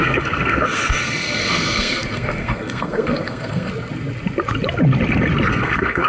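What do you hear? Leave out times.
Scuba diver breathing through a regulator underwater.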